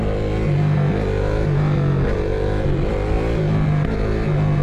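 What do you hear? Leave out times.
Motorcycle engine idling at a standstill, blipped on the throttle again and again so that its pitch rises and falls.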